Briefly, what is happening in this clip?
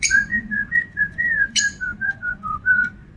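Rosy-faced lovebirds twittering.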